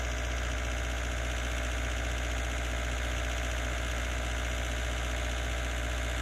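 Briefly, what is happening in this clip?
An engine idling steadily with a constant low hum.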